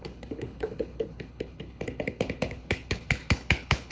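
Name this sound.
plastic bowl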